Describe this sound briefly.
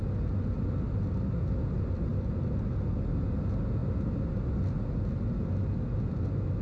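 Airbus A320 jet engines at climb power heard inside the cabin from a seat over the wing: a steady, even low rumble with faint steady hums above it.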